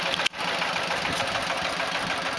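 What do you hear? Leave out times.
Korean two-wheel walking tractor (gyeongungi) with its single-cylinder diesel engine running with a steady, rapid knocking beat as it moves the trailer.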